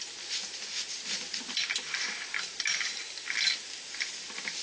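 Soft rustling and small metallic clicks of a cotton buffing wheel being twisted by hand onto a bench grinder's threaded arbor, with three sharper clicks about one and a half, two and a half and three and a half seconds in.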